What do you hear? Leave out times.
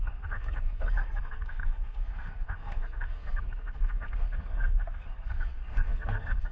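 Mountain bike riding fast down a dirt trail: wind buffets the bike-mounted microphone while the tyres roll over dirt and roots and the bike rattles over the bumps.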